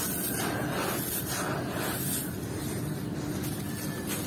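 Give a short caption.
Hands crushing crumbly moulded sand-and-gravel shapes. Gritty grains pour and trickle through the fingers in several short rushes.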